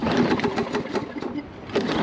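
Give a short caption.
Briggs & Stratton 500e single-cylinder lawn mower engine pull-started on carburettor cleaner, firing in three short bursts of rapid clattering knocks. The knock is the noise the owner suspects of something banging down below.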